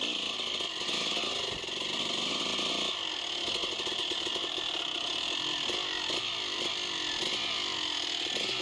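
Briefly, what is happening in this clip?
Suzuki RM250 two-stroke single-cylinder dirt bike engine, ridden with the throttle working the revs up and down. The revs rise and fall repeatedly.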